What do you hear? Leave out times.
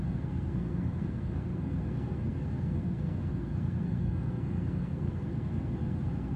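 Steady low machinery hum aboard a moored tanker, an even drone with a few fixed tones that never changes in level.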